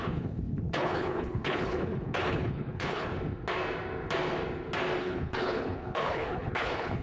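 A tomahawk hacks repeatedly into the side of a rusty steel drum. The blows fall at about three every two seconds, and each metal-on-metal clang leaves the drum ringing.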